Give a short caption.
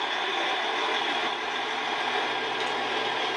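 Heavy-haulage lorry's diesel engine running at low speed while it pulls a heavy low-loader, with a steady, even rush of traffic noise.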